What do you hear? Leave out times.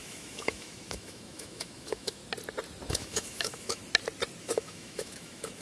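Metal pestle pounding and mashing stew meat, chickpeas and potato against the bottom of a stone dizi pot.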